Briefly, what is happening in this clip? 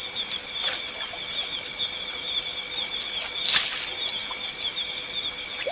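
Night chorus of crickets and other insects: several high, steady trills, one of them pulsing rapidly, running without a break. A few brief, sharp sounds stand out now and then.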